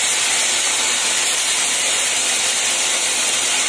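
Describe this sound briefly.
Band sawmill running and sawing a teak log lengthwise.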